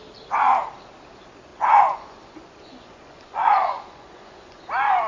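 Lynx calling: five short calls about a second and a half apart, each rising and then falling in pitch.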